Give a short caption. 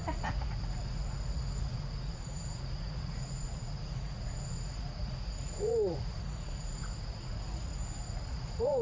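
Steady chorus of insects, several high-pitched steady tones with one pulsing above them, over a low rumble.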